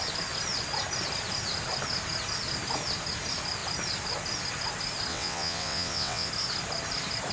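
Insects chirping steadily outdoors: a quick, unbroken run of short, high chirps, several a second, over a faint background hiss.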